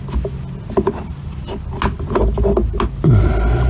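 Scattered light metallic clicks and knocks of steel lathe-apron parts, a shaft-and-cam assembly and gears, being handled and fitted into a cast-iron apron housing, the sharpest click about one and a half seconds in.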